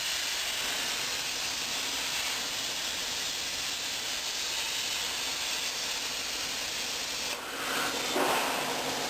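Plasma cutter arc from a Miller 375 Xtreme on a CNC table cutting thin aluminum sheet: a steady loud hiss. About seven and a half seconds in, the hiss breaks and a louder, rougher noise follows for about a second as the cut is interrupted, typical of the sheet catching under the torch. The air hiss then carries on.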